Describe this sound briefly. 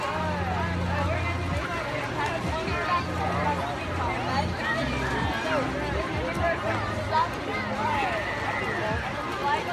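Overlapping, indistinct chatter and calls of many voices, children's among them, with no single speaker clear.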